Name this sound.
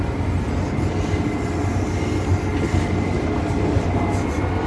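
tractor engine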